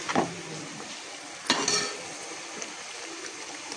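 Metal spoon stirring and scraping thick chicken gravy in a pan over a steady low sizzle. There are two louder scrapes, a small one about half a second in and a bigger one just under two seconds in.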